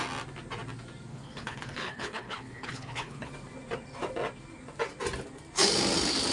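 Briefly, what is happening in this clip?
Rubber balloon being handled.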